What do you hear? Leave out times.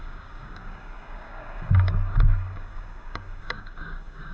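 Inmotion V8 electric unicycle rolling over pavement: a steady low rumble of tyre and wind noise with scattered small clicks and rattles.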